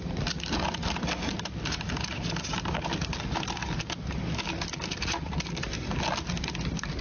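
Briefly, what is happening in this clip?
Two stag beetles grappling on a bark-covered log: dense, rapid scratching and clicking of their claws and mandibles against the wood and each other, over a steady low hum.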